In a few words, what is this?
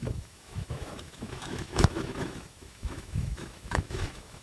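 hand drill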